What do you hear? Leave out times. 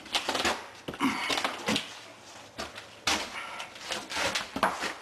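Pieces of broken drywall (gypsum board) being handled and thrown: an irregular run of knocks and cracks.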